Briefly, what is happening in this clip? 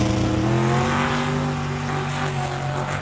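A vehicle engine at full throttle.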